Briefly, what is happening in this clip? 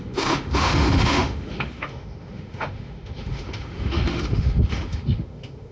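Plastic clicks and knocks from handling a solar panel's junction box and its broken connector latches.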